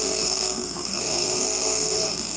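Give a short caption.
Armature of a disassembled Maxon DC motor spinning fast on 12 volts, fed through thin copper reeds held against its commutator as makeshift brushes. It gives a high-pitched whine that cuts in and out about a dozen times as the reeds make and break contact, with a few longer runs.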